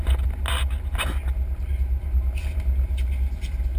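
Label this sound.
camera handling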